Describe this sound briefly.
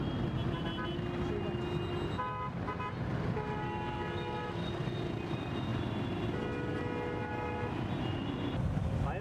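Busy city road traffic.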